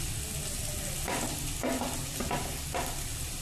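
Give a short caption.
Sliced onion and bell pepper strips sizzling in hot oil in a nonstick wok.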